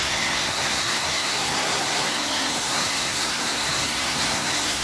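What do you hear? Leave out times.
Wet abrasive blasting nozzle spraying a water-and-abrasive mix onto steel as it strips rust, a loud steady hiss.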